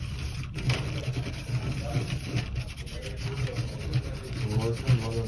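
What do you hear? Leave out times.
Sponge-tipped ink bottle rubbing and dabbing over a stencil on a badminton racket's strings: a faint, uneven scratchy rubbing over a steady low hum.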